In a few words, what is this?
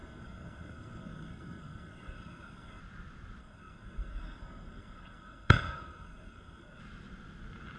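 fireworks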